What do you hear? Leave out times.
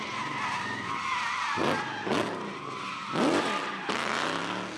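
A Lexus drift car's engine revving hard as it spins its rear tyres in a smoky drift, with tyre squeal.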